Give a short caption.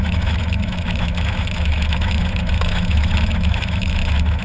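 Mazda MX-5 Miata's four-cylinder engine running while driving with the top down, with road noise and a steady low rumble in the open cockpit.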